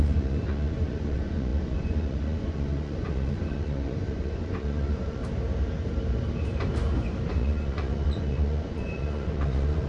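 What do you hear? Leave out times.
Metra commuter train running, heard from inside a passenger coach.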